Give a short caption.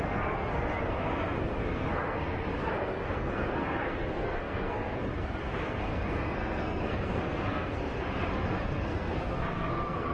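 Boeing 737-800 airliner's CFM56 jet engines, a steady loud rumble as it lands and rolls out on the runway.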